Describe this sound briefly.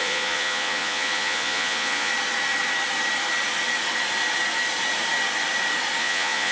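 Canister vacuum cleaner running steadily, its motor giving a constant whine over the rush of air as the hose works along a hardwood floor.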